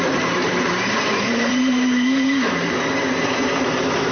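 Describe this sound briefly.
Countertop blender running at full speed, churning a thick liquid seasoning.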